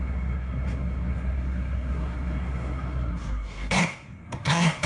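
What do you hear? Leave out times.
Cordless drill driving screws in short trigger bursts, several quick pulses at a time, in four separate runs, over a steady low hum.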